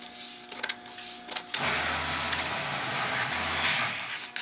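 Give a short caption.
Metal scissors cutting brown pattern paper on a table. There are two longer stretches of paper scraping and rustling as the sheet is cut and moved, and scattered short snips and clicks.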